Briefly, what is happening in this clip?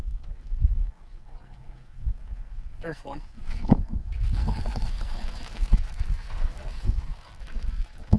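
Low, uneven rumble of wind buffeting a body-worn camera's microphone, with water lapping against a fishing boat.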